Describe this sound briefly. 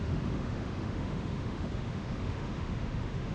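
Steady wind noise on the microphone over surf washing on the beach.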